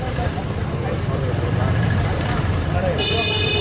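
Outdoor crowd voices over steady road traffic noise. About three seconds in, a vehicle horn sounds for about a second.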